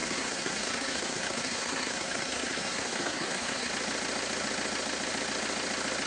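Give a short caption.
A 2001 Citroën 2.0-litre HDi 90 hp four-cylinder turbodiesel cold-starting.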